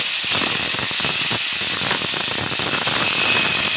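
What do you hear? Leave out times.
Band saw running and cutting through wood blocks. The blade bites in many short, irregular cuts over the machine's steady high-pitched running noise.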